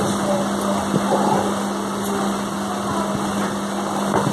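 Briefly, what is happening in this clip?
Steady electrical hum from the running high-voltage resonant transformer setup.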